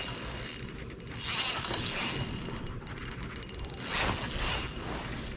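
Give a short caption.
Fishing reel being cranked as a hooked fish is reeled in, its mechanism ratcheting in quick ticking runs that come and go in uneven spells.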